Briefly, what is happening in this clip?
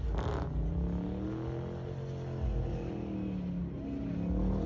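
Car engine revving hard, its pitch rising and falling repeatedly, as the car spins its tyres in a smoky burnout.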